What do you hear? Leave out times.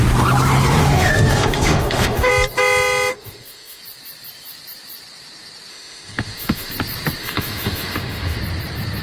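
Car sounds on a TV commercial soundtrack: a vehicle running.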